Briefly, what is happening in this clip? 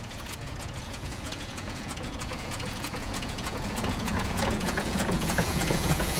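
Amamiya No. 21, a small narrow-gauge steam locomotive, running past with its coaches, the wheels clicking over the rails.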